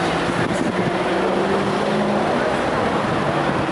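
Steady road traffic noise: a continuous wash of car engines and tyres, with faint low engine hums in it.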